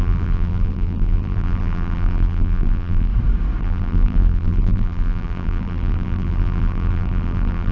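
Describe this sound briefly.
Car driving along a road: a steady low road-and-tyre rumble with a higher hiss over it.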